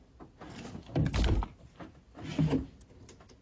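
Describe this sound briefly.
Handling noise from a cordless work light being picked up and moved over the engine: a few light clicks.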